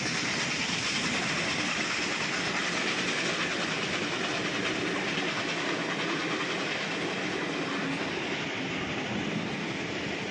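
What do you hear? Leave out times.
Steam-hauled heritage train passing through a station.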